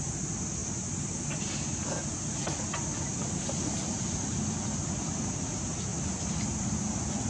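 Steady outdoor background noise: a low rumble with a constant high hiss over it, and a single sharp click nearly three seconds in.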